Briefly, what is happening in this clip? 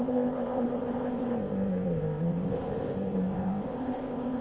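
A 7-inch FPV racing drone's motors and propellers whining, heard from on board.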